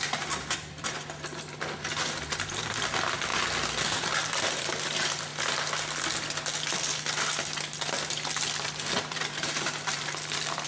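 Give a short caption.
Aluminium foil being crumpled and pressed by hand.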